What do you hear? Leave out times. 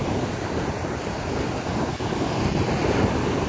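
Surf washing onto a beach, with wind buffeting the microphone; a steady rushing noise.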